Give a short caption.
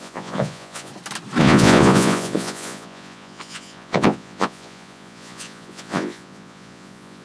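Knocks, thunks and rustling as a plastic kayak is unstrapped, lifted off a car's roof rack and carried.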